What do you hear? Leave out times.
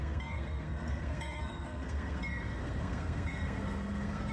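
BNSF GE AC4400CW diesel locomotive pulling a train away from a stop.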